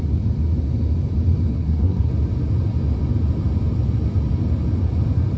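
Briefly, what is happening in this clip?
Cabin noise of an Embraer ERJ-135 regional jet descending on approach with flaps down: a steady low rumble of airflow and engines, with a faint steady high whine from the rear-mounted turbofans over it.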